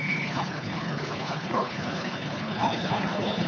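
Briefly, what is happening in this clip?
Steady city street traffic noise from passing cars, vans and motorcycles, with indistinct voices in the background.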